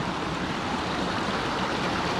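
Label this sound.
stream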